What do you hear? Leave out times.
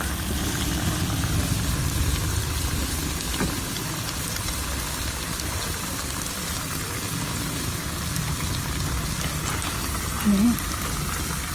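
Green beans frying in a pan over a wood fire, a steady sizzle throughout.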